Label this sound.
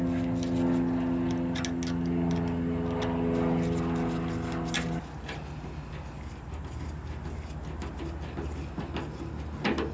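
motor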